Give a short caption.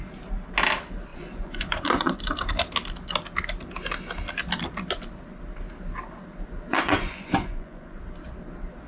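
Computer keyboard typing: faint, irregular key clicks in short flurries.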